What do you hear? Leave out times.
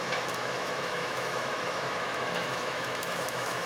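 Coal forge fire blazing under a forced air blast.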